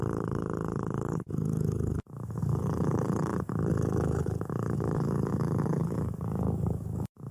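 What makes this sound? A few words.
cat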